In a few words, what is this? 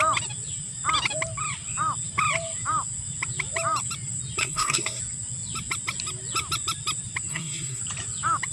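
bird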